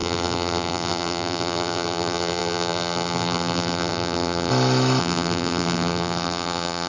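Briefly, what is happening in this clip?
Portable fire pump's engine running hard while it pumps water through the laid-out hoses to the nozzles.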